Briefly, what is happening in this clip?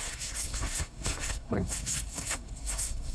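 Cardfight!! Vanguard trading cards being flipped through by hand, card surfaces sliding and rubbing over one another in a string of short, uneven scrapes.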